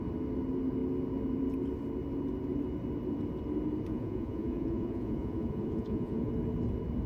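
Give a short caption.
Jet airliner cabin noise while the plane moves on the ground.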